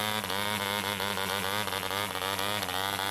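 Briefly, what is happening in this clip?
ED Mk IV 3.46 model diesel engine, set rich and under-compressed and choked by a finger over the air intake, catching at once when the propeller is flicked.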